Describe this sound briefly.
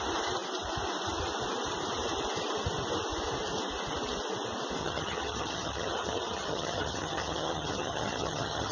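Water rushing and splashing steadily where a pipe spills into a small concrete creek channel.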